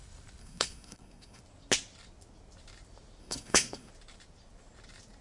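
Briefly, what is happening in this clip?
A knife cutting cucumber and green pepper in the hand, with the pieces dropping into a stainless steel bowl: irregular crisp snaps and clicks, some leaving a short metallic ring from the bowl.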